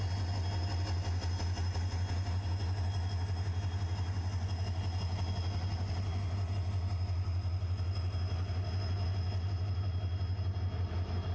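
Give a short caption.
Indian Railways EMD diesel locomotive pulling out with a deep, steady engine throb and a steady whine.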